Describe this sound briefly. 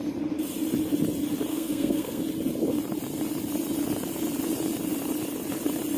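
Steady road noise of riding along a paved road: wind on the microphone and tyre rumble, with a low steady hum.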